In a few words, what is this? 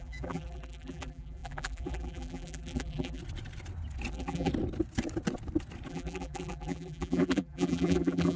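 hand tools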